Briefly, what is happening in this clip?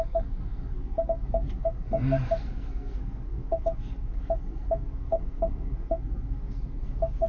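Ford Sync 4 touchscreen giving short beeps as it is tapped, all at one pitch, irregularly spaced and often in quick twos or threes. The screen is answering touches through its newly fitted screen protector.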